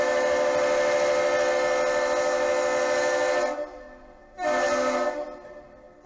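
Freighter Mesabi Miner's whistle sounding a long blast of about four seconds, then short blasts, the long-short-short salute given when passing under the Duluth Aerial Lift Bridge.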